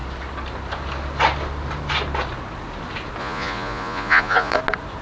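Scattered light knocks and clatter, then two sharp metallic clicks in quick succession about four and a half seconds in, the first ringing briefly.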